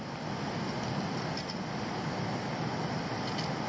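Steady rushing of water pouring over a weir, a continuous even roar that swells over the first second and then holds level.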